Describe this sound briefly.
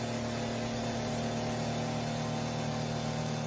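CNC vertical milling machine cutting steel, its spindle and end mill making a steady hum of several tones.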